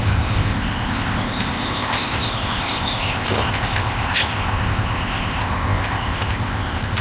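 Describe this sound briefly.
Outdoor ambience of birds chirping in the background.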